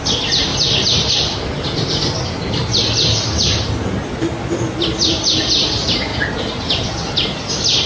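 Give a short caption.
Small birds chirping.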